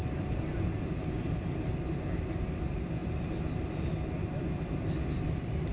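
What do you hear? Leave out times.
Boeing 747-400 cabin noise on final approach with the flaps extended: a loud, steady low rumble of airflow and engines, with a faint steady hum above it.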